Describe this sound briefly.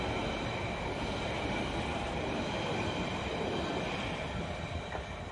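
London Underground Central Line 1992 stock train accelerating away, its traction motors whining in several rising tones over wheel-on-rail rumble.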